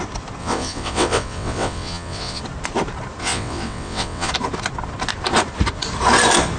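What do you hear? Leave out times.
Aluminium corner clamp blocks, screws and frame bars being handled on a wooden workbench: scattered light clicks, knocks and scraping of metal on metal and wood.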